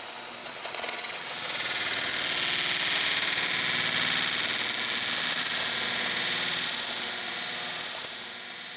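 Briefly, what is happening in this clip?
Output of a glitchy granular effect preset built in FL Studio Patcher: a dense, hissy wash of sound grains over faint held low tones.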